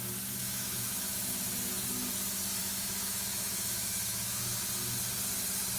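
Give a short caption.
An engine idling with a steady, even low hum.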